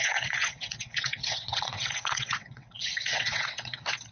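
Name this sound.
footsteps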